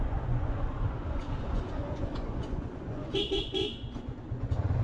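A vehicle horn beeps three times in quick succession about three seconds in, over the steady running and road noise of a motorcycle ridden on a narrow road.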